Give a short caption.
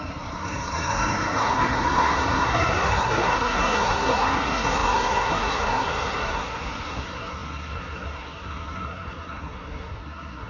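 LNER Azuma express train passing through the station.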